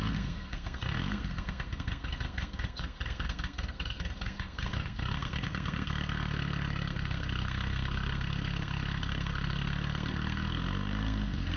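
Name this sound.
car engine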